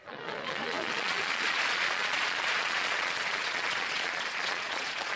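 Studio audience applauding: a dense, steady clapping that swells up at the start and eases off near the end.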